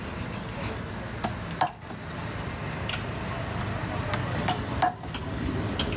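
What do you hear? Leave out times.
Hammer knocking nails through the rubber floor of a tire tub: about fifteen sharp, separate blows at uneven intervals, over a steady background noise.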